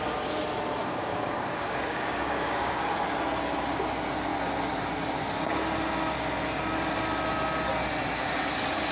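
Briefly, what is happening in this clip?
Steady hum of heavy construction machinery running at a distance.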